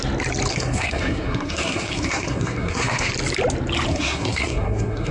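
Water trickling and dripping around a small boat moving slowly through flooded brush, with scattered light knocks and clicks. Under it runs the faint steady drone of a motorboat somewhere up the channel.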